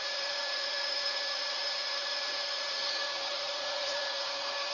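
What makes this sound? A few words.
vacuum cleaner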